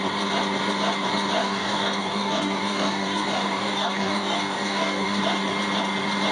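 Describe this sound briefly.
Old Ruston Hornsby single-cylinder horizontal diesel engine running steadily with its big flywheel turning, driving a flour mill (chakki) that is grinding, a dense continuous mechanical din.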